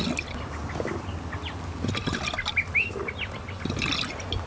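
Water bubbling inside a demonstration smoking-machine bottle as cigarette smoke is drawn through it by squeezing a rubber bulb pump: irregular small gurgles and chirp-like pops over a low hum.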